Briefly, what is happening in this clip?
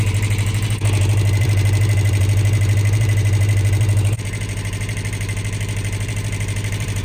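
Narrowboat's marine diesel engine running steadily at idle, its level stepping up and down abruptly a few times.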